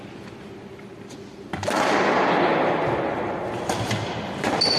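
Badminton rally on an indoor wooden court: sharp racket strikes on the shuttlecock and players' footwork. A sudden loud rush of noise comes about two seconds in and fades away, and a steady high squeak sounds near the end.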